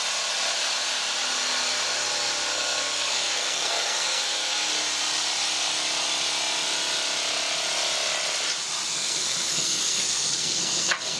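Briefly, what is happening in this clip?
Woodworking power tool running steadily with a dense, hissing mechanical noise.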